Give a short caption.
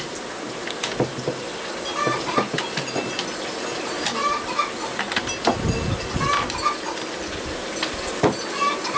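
Honeybee colony humming steadily around its opened comb, with a hen clucking again and again in the background and a few knocks from handling.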